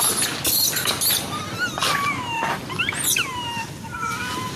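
Baby long-tailed macaque crying in a run of short, high-pitched squeals, several sliding down in pitch, with a few harsh, hissy bursts in the first second and a half.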